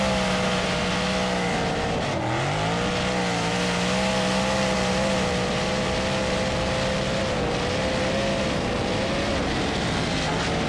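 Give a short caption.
USAC Silver Crown sprint-type race car's engine running flat out at high revs, heard from an onboard camera with wind rush, its pitch dipping briefly several times and climbing back.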